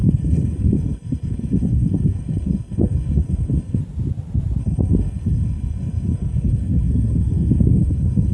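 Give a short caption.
Wind buffeting the microphone, a steady low rumble.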